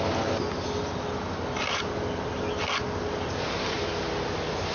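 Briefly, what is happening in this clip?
Pallet-wood pieces handled on a wooden bench.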